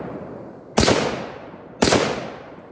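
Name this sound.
rifle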